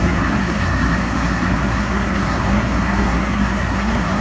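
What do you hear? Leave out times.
A machine running steadily: a constant hum with a broad hiss over it, unchanging throughout.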